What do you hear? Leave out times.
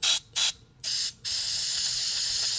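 Aerosol carburetor cleaner sprayed onto a fouled spark plug: about seven short spurts.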